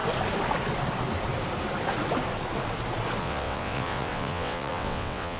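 Steady rush of a shallow creek running over rocks, with a low rumble of wind on the microphone.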